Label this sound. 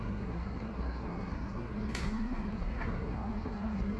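truck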